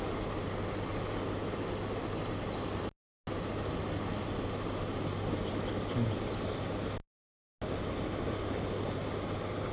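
Steady rushing noise with a low, even hum underneath, cutting out to silence twice for a split second.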